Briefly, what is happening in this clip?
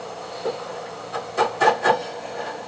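Chisel paring wood at the edge of a wooden block.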